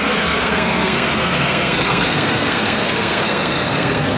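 Boeing 747's jet engines as the airliner passes low overhead on landing approach: a loud, steady rush with a faint high whine.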